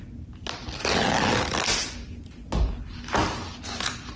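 Cardboard Kindle box being torn open by its pull tab, with a papery rip about half a second in, then sharp clicks and taps as the box is handled on the tabletop.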